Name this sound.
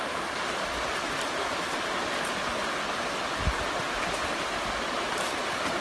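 stream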